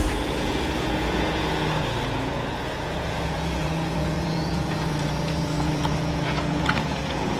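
Hitachi Zaxis 130 tracked excavator working a pile of broken stone: its diesel engine runs steadily under hydraulic load. There is a heavy thump at the start and a few sharp clacks of stone near the end.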